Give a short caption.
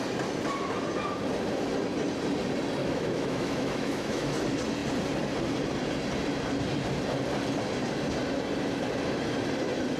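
Freight train cars rolling past close by: a steady rumble of steel wheels on rail, with brief wheel squeals.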